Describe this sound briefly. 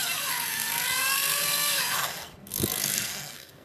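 Bosch GSB 18-2 RE corded drill with a cobalt HSS drill bit, run slowly to drill out a hardened steel M5 screw so the steel does not overheat and work-harden.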